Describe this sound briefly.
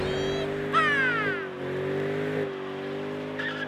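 Ford Mustang GT S197's V8 held steady during a burnout, with brief dips in revs, as the rear tyres spin and squeal on the pavement.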